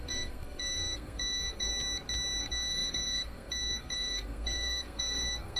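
Multimeter continuity beeper sounding in about a dozen short, irregular beeps of one steady pitch, as a probe touches the pads of a burnt surface-mount component on a hard drive circuit board; each beep marks a closed circuit where the probe makes contact.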